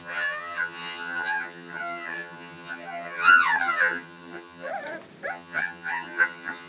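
Puppies whimpering: a string of short, high-pitched whines, with one louder, longer whine falling in pitch about three seconds in, then a quick run of short whines near the end.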